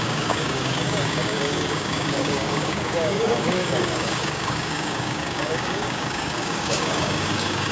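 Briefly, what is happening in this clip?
Steady low background hum with faint, indistinct voices.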